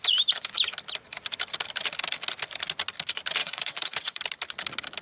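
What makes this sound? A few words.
keyboard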